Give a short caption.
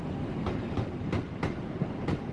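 Passenger coaches of a departing train rolling past with a continuous rumble, the wheels clacking over rail joints.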